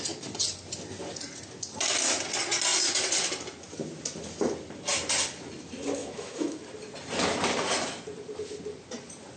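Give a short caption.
Ceramic plates and metal spoons being set down on a floor cloth for a meal, with scattered clinks and knocks of dishes and cutlery and a few short bursts of rustling.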